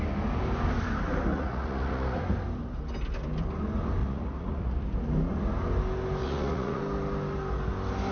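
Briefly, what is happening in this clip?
1995 Ford Mustang GT's V8 revving up and down hard through a drift lap, heard from inside the cabin.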